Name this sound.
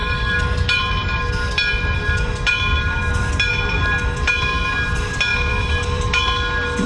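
steam locomotive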